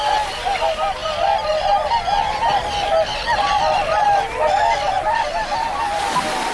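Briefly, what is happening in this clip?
A flock of geese honking, many calls overlapping.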